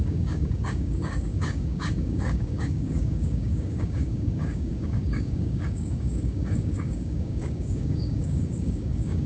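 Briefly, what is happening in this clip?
Hand work at ground level.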